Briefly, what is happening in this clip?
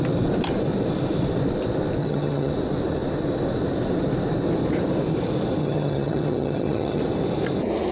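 Gas canister camp stove burning steadily under a kettle.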